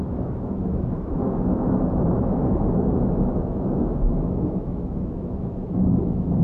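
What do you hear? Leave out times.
Thunder rumbling from a moderate thunderstorm.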